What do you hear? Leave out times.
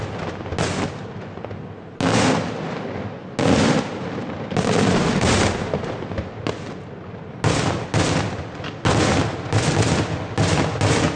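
Daytime fireworks.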